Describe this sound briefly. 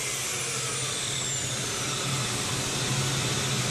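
Festool TS 75 plunge track saw ripping along its guide rail through a heart-pine plank over two inches thick, with a shop vacuum drawing the dust through a hose attached to the saw.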